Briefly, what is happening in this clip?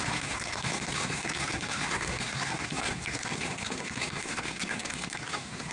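A group of steers' hooves scuffing and clicking on the rough dirt floor of a pen, over a steady hiss.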